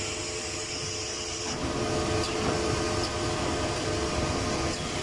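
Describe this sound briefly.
Automatic 25 kg powder packaging line running: a steady hum of motors and conveyors with several constant whining tones.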